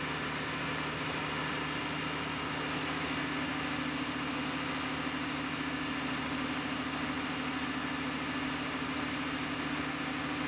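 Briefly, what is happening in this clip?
Diesel engine of a Grove truck-mounted crane running steadily while it holds a roof section on its hook.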